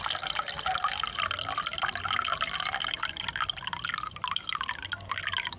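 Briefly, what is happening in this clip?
Herbal tea poured in a steady stream into a drinking glass, splashing and bubbling as the glass fills.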